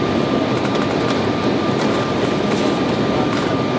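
Steady roar of airliner cabin noise during the landing approach: jet engines and rushing airflow heard from a window seat, with a thin steady whine running through it.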